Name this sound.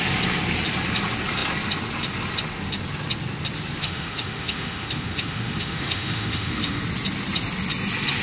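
traffic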